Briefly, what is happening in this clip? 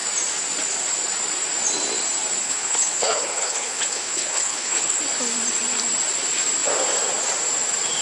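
Steady high-pitched trilling of insects, one unbroken shrill tone over a soft hiss.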